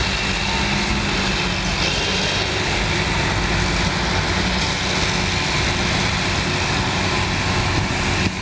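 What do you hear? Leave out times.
Steady heavy diesel engine and machinery noise from a tractor pulling a sugarbeet harvester while a beet truck runs alongside being loaded.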